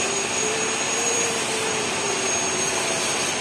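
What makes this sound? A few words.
spray gun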